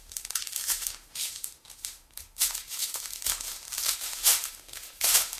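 Foil trading-card pack wrapper being torn open and peeled off the cards by hand: a run of irregular crinkles and crackles.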